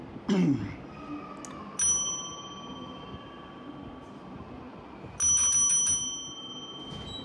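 Chrome desk service bell struck once and left to ring out, then tapped about five times in quick succession, calling an attendant to the desk.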